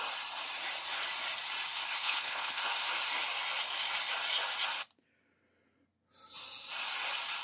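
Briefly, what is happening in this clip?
Airbrush spraying black primer in three bursts of airy hiss.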